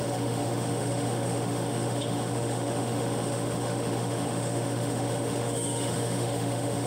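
Steady low electrical hum with a faint high-pitched whine over it, unchanging throughout.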